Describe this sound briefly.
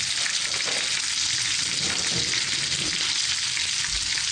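Garlic, curry leaves, pandan leaves, green chillies and fenugreek seeds frying in hot oil in a pan: a steady sizzling hiss with scattered small pops.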